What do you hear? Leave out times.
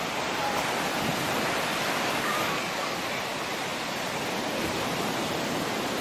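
Surf breaking on a sandy beach: a steady rush of waves.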